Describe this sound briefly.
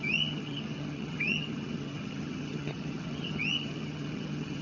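A week-old peachick peeping.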